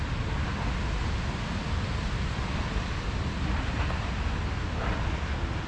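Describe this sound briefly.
Steady outdoor street ambience: a continuous low rumble of wind on the microphone over distant traffic.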